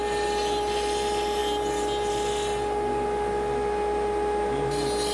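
Water-cooled CNC router spindle running with a steady high whine while its bit cuts an inlay piece from mahogany; the cutting noise comes in passes, easing off for about two seconds past the middle and then picking up again.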